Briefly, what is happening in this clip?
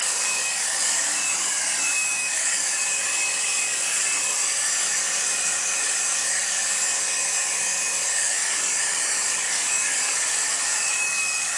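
Vacuum cleaner running steadily with a constant high whine, its hose nozzle held against a cat's fur to groom it.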